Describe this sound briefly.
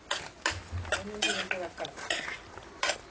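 A metal spoon stirring chicken pieces in a thick curd-and-egg marinade in a bowl: a wet, squelching stir with several sharp clinks of the spoon against the bowl.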